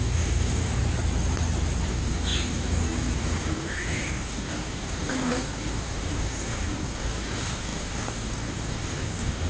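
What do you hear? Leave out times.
Steady high-pitched insect drone outdoors.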